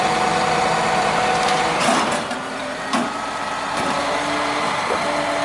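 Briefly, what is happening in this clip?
Front-lift garbage truck's diesel engine running while its hydraulic forks lift and empty mini dumpsters, with repeated metallic bangs of the bins.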